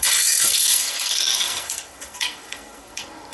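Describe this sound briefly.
Aluminium wall profile of a folding bath screen being handled and fitted against tiled wall and bath rim.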